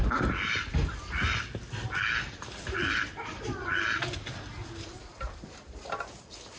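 A couple of heavy bumps, then four short, harsh animal calls about a second apart.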